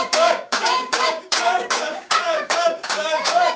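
An audience clapping in a steady rhythm, about three to four claps a second, with voices sounding along with the clapping.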